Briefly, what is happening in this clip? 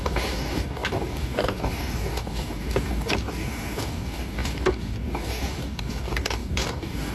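Footsteps on a bamboo-slat walkway, with irregular clicks and creaks from the bamboo and a couple of sharper knocks, over a steady low rumble of wind on the microphone.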